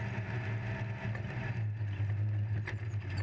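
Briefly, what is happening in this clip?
Off-road race vehicle's engine running hard under way, heard from inside the open roll-cage cab together with rattling and terrain noise.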